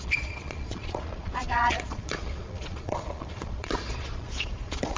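Pickleball paddles hitting the plastic ball back and forth in a doubles rally: a string of about seven sharp pops, most under a second apart and two in quick succession near the end. A player's short call is heard about two seconds in.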